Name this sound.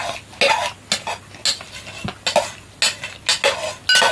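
spoon and bowl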